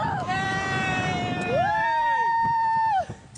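A person screaming in fright on a canyon swing: two long held screams, the second pitched higher, breaking off suddenly a little after two and a half seconds in, over wind rushing on the microphone.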